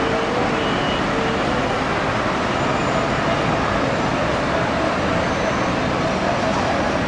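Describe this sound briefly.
Steady street ambience of heavy road traffic, buses and cars, mixed with indistinct voices of many people.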